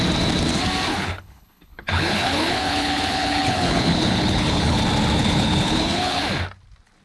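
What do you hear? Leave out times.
Chainsaw cutting juniper limbs in two runs.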